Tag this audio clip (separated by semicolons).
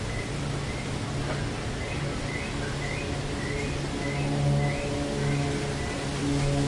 birds; Bog; Countryside; Field; lake